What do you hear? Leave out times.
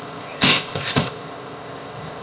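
A few light clicks.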